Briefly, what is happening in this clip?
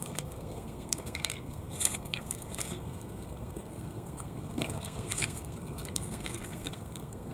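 Japanese pond turtles biting and crunching food pellets: irregular small clicks and crunches, some louder than others, over a steady low background hum.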